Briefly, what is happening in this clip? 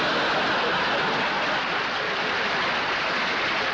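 Studio audience laughing and applauding, a steady dense wash of clapping.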